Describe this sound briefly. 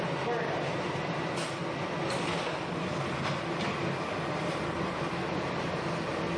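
SEPTA Broad Street Line subway train heard from inside the car, a steady rumble of running noise.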